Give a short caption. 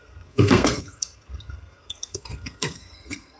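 Knocks and clatter of loose alternator parts, the rectifier plate and regulator, being picked up, handled and set down on a concrete floor. The knocks come in several short clusters.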